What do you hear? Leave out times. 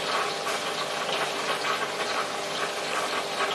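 Marine sump aquarium running: a steady rush and trickle of circulating water.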